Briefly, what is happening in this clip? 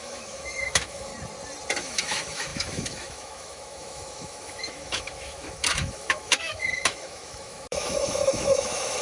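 Miniature steam locomotive standing still.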